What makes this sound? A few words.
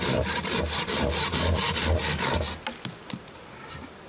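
hand saw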